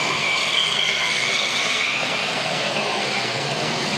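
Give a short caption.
A pack of F1 stock cars racing, their V8 engines running loud and continuous, the pitch rising and falling as drivers accelerate and lift through the bends.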